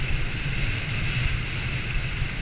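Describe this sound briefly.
Wind buffeting the camera microphone of a bicycle coasting downhill, with a low, uneven rumble from its tyres rolling over block paving under a steady hiss.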